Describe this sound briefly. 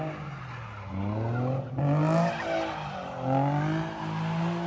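A car doing donuts, its engine revved up and down over and over while the rear tyres spin and squeal on the asphalt.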